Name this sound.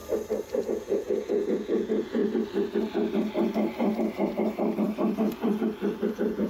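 model train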